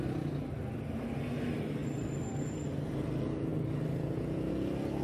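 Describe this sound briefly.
Road traffic.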